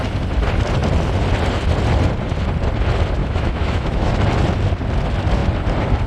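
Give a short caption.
Storm wind buffeting the microphone over heavy surf churning and breaking on a rocky shore: a steady, loud rush of noise with a deep rumble underneath.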